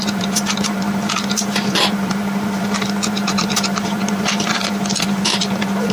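Small scattered clicks and scraping from a screwdriver backing a small screw out of a laptop's plastic bottom case, with a steady low hum underneath.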